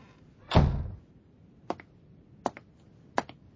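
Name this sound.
door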